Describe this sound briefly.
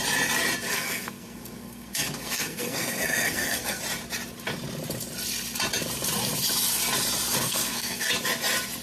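Metal spatula scraping and tapping against a cast-iron skillet while omelette eggs sizzle in the pan. Sharp clicks come scattered throughout.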